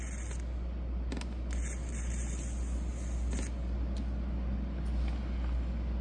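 Steady low hum of room noise with a few faint clicks, as a flexible-neck electric arc lighter is held to a candle wick and lights it.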